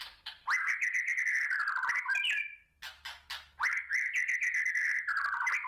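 White-rumped shama singing loudly: runs of sharp clicking notes, each followed by a long rich warbled phrase, twice.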